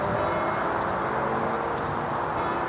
Cimetière de Niévroz, Niévroz, France - Cemetary ambience
Distant bells, footsteps.
Tech Note : Sony PCM-M10 internal microphones
France métropolitaine, France, 23 July 2022